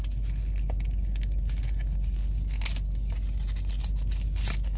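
A foil Pokémon booster pack crinkling and tearing in a child's hands as it is opened, in scattered short crackles. Under it runs the steady low rumble of a moving car's cabin.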